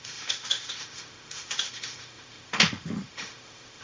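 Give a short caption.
Hand-pump plastic spray bottle misting water onto hair.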